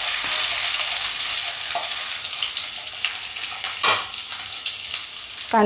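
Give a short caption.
Chopped onions sizzling in hot oil in a steel kadhai with fried cumin seeds and garlic: a steady crackling hiss.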